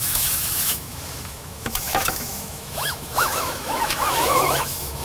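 Wheel brush bristles scrubbing a car's alloy wheel with a scratchy, zipper-like rubbing, then a sponge rubbed over the wheel and tyre. There are two sharp knocks about one and a half seconds in, and wavering squeaks in the second half.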